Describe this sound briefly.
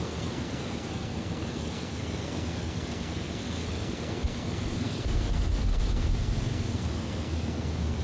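Steady outdoor ambience: an even hiss of open air and wind.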